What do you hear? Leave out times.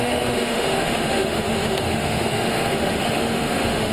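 Snowmobile engine under way at trail speed, heard from on the machine.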